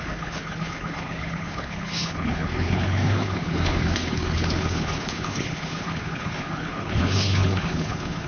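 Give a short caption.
Lada Niva's engine revving in repeated surges and easing off as the car pushes through deep water in a muddy stream.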